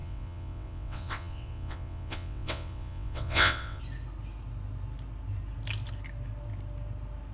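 A few sharp taps and clinks on a steel mixing bowl of marinating chicken as eggs are cracked into it. The loudest knock comes about three and a half seconds in, with smaller taps scattered before and after it.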